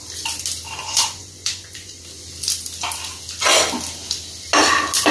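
A metal spoon stirring raw peanuts in an aluminium kadhai, giving irregular clinks and scrapes against the pan that grow louder and longer near the end.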